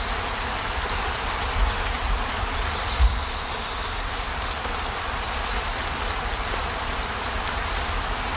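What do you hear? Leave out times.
Steady rain on a camper van's roof and windows.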